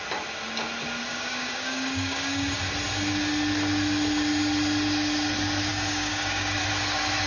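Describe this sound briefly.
CNC router spindle spinning up.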